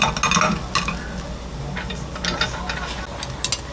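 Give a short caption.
Tongs clicking and knocking against a stovetop waffle iron as a cooked waffle is lifted out.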